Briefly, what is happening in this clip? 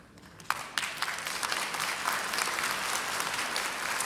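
Audience applause: a few scattered claps.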